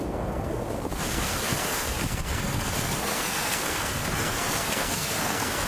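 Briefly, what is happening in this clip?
Wind buffeting the microphone and water rushing and splashing along the hull of a sailboat moving fast through choppy water.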